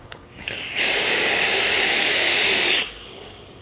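A long draw on a Kanger Dripbox's dripping atomizer (RDA) as the coil fires: a steady hiss of air through the atomizer for about two seconds, which stops abruptly.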